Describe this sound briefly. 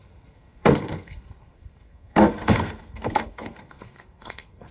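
Chunks of broken brick and stone being picked up by hand and dropped into a wheelbarrow, each landing with a hard clunk.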